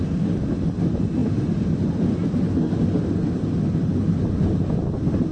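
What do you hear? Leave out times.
Passenger train carriage running steadily along the track, heard from an open window.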